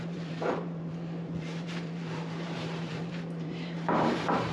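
Scraper working through dried baking-soda-and-vinegar oven cleaner on an oven's inside walls, faint scraping over a steady low hum, with a louder scrape about four seconds in.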